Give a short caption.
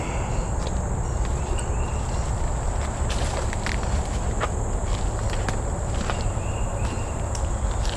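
Footsteps on a leaf-littered forest trail, with scattered light clicks of twigs and leaves underfoot, over a continuous high insect drone and a steady low rumble on the microphone.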